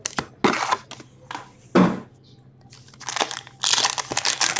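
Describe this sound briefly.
Plastic wrappers on packs of hockey trading cards being crinkled, crumpled and torn open in four bursts of crackling.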